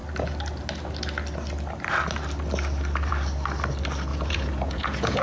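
Puppy eating soft ground meat from a plastic bowl: wet chewing and smacking with many quick clicks of teeth and bowl, over a low steady hum.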